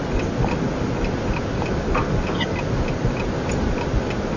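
Quiz-show countdown timer ticking steadily, about three light ticks a second, over low background noise.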